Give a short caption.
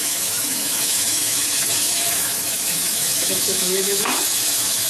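A pan of dal boiling hard: a steady bubbling, sizzling hiss, with a few short sharp knocks scattered through it.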